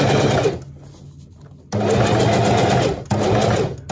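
Electric sewing machine stitching a seam through heavy water-resistant cordura fabric, running in bursts: it stops for about a second shortly after the start, then runs again with two very short breaks.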